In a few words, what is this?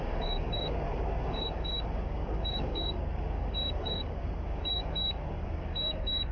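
drone controller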